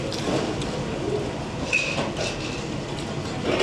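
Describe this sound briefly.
Restaurant dining-room clatter.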